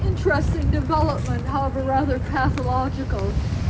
Rome, Clivo di Rocca Savella - lunatic woman
(binaural)
came across a woman living in a makeshift tent in the bushes of this back street. every day she was waling along the road, carrying a bunch of weeds and a stick, out of the blue talking to passer-bys about different concepts. each "listener" heard a different story. she was smoothly changing topics in a blink of an eye as if it was one story. some people were running away scared of her, some were trying to get into the conversation. you could tell she had gone off her rocker yet her words and ideas were coherent and educated although. sometimes very abstract and out of this world. here only a short excerpt.
Rome, Italy